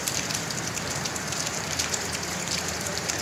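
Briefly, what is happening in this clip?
Rain falling steadily: a constant hiss with the taps of many individual drops striking a surface.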